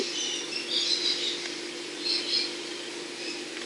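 Birds chirping faintly in the background, in short scattered calls, over a steady low hum.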